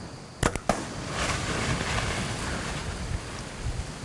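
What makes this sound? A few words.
bow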